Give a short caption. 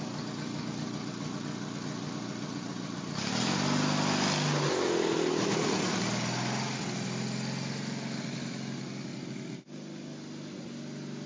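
Go-kart's 18 hp Briggs & Stratton engine running, its pitch rising and falling as the kart is driven.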